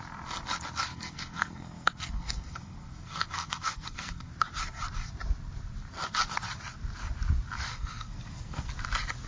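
Quick scraping strokes in short, irregular bursts, over a low rumble.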